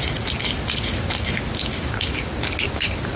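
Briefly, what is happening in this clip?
Domestic tabby cat eating a sausage held in front of its mouth.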